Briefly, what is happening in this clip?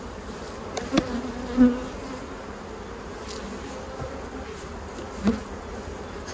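Honey bees buzzing around the hive, with single bees flying close past now and then so the low buzz swells and fades several times. Two or three light clicks or knocks sound in between.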